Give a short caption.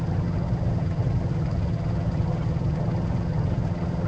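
Side-by-side UTV engine heard from inside the cab, running steadily at low speed as a low drone.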